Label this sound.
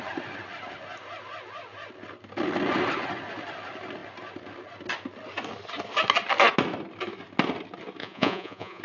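balloon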